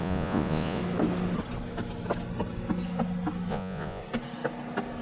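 Footsteps climbing wooden stairs, one knock about every half second or so, with a steady low hum behind them that comes and goes.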